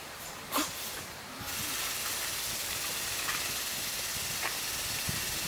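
A sharp click about half a second in, then a steady high hiss that sets in suddenly a little later and carries on evenly.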